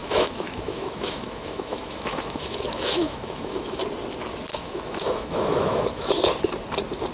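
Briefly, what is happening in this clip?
Close-up eating sounds: irregular bites and chewing of roast poultry and crisp lettuce leaves, with sharp crunches scattered throughout.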